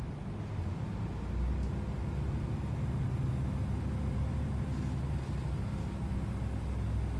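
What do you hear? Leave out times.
On board a Class 165 Networker Turbo diesel multiple unit under way.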